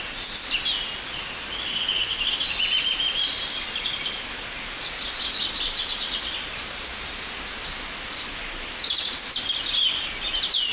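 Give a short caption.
Birds singing: many short, high chirps, whistled sweeps and quick trills, coming irregularly over a faint hiss.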